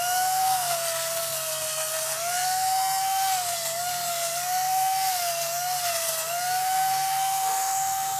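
Die grinder with a small grinding stone spinning at high speed on a steel hydraulic breaker piston: a high whine whose pitch sags and recovers as the tool is pressed onto the work and eased off, then holds steady near the end.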